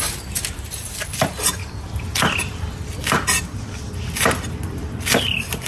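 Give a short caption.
Cleaver chopping scallions on a cutting board.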